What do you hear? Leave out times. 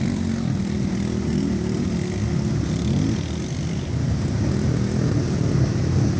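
Several ATV engines revving up and down as the quads wheelie through shallow lake water, over a steady hiss of churning, spraying water.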